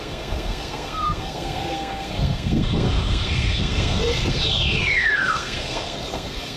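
Caged songbirds calling, with short whistles early on and one long whistle sliding down in pitch about four and a half seconds in. Under them are indistinct voices and a low rumble that is loudest in the middle.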